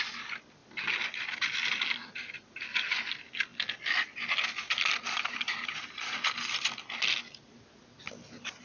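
Packaging being handled and opened: rustling and crinkling of a cardboard box and a clear plastic tray, in several bursts, with a sharp click about five seconds in.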